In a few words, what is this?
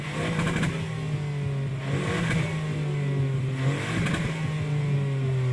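car exhaust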